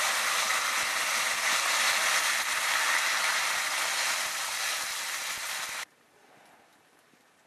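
Food frying in hot oil in a pan: a steady crackling sizzle that cuts off abruptly about six seconds in, followed by near silence with a few faint clicks.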